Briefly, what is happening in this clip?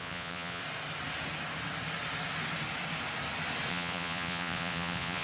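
Hungarian class 424 steam locomotive: a steady hiss of steam that grows louder.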